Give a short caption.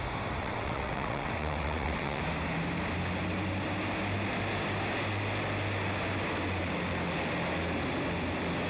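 Electric limited-express train pulling away.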